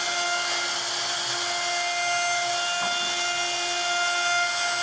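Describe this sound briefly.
CNC router spindle running with a steady high whine while its bit carves a relief pattern into a wooden panel, over a continuous hiss of cutting.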